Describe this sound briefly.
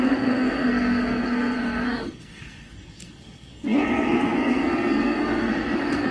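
Ujjayi pranayama breathing.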